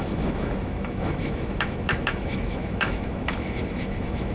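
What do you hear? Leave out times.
Chalk writing on a blackboard: faint, irregular taps and scratches of the chalk strokes.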